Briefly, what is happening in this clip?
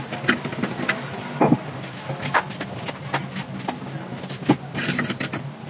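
Kitchen utensils knocking and clinking a handful of times, with two brief rustles between.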